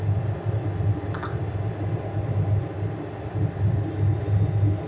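A steady low rumble runs throughout, with a single light click about a second in as raw eggs are set one by one into a stainless-steel bowl of water.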